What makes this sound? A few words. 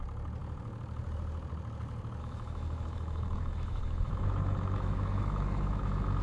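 boat engine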